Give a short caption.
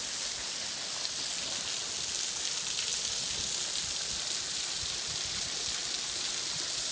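Thin waterfall dropping from an overhanging rock ledge, its water breaking into scattered drops and spray that splash steadily onto the rocks below, a continuous high hiss of splashing.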